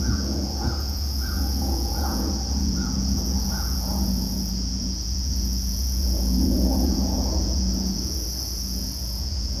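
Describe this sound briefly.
Outdoor insect chorus.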